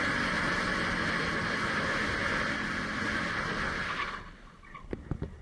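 Loud rushing wind and road noise from a moving motorcycle, which cuts off abruptly about four seconds in. A few short knocks follow close together as the bike goes down in a crash.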